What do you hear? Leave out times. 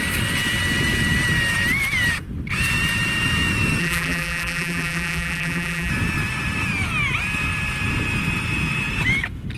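Motorised ice auger drilling through river ice: a steady motor whine after two short starts.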